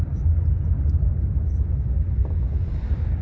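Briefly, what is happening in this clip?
Car driving along: a steady low rumble of engine and road noise.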